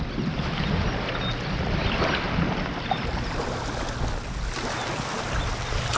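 Wind on the microphone with waves lapping and water splashing.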